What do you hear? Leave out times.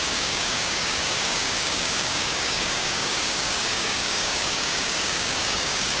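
Loud, steady static hiss that covers every other sound, unchanging throughout.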